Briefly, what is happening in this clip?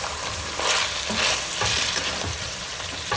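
Wooden spoon stirring and scraping cubed beef around a steel pot while the meat sizzles in rendered beef suet.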